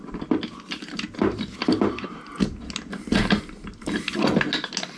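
Irregular clicks, knocks and rattles from a mini-lathe apron fitted with 3D-printed reduction gears as it is handled and its handwheel is turned. The gears are loosely assembled.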